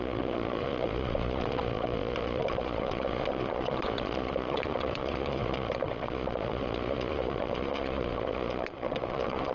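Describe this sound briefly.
Heavy thunderstorm rain: a steady wash of rain with many sharp, irregular ticks of drops striking window glass close to the microphone.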